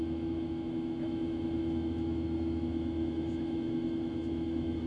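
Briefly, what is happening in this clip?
Steady cabin drone of a Boeing 737's jet engines in the climb, heard from a window seat over the wing.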